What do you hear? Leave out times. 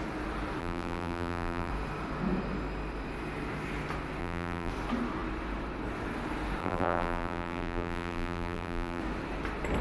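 Steady din of CNC machine-shop machinery running, with a constant low hum and a few brief louder bursts.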